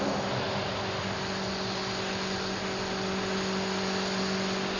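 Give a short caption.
Pressure washer running steadily: its pump motor hums a constant tone under the hiss of the high-pressure water jet spraying a mud-caked car.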